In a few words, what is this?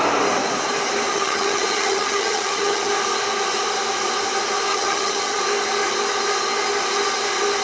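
freight train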